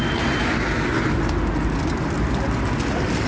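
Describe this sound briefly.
Steady outdoor background noise dominated by a low rumble, with no clear single event.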